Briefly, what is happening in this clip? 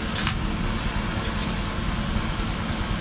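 Laser cutter at work: its head motors run in a steady mechanical pattern.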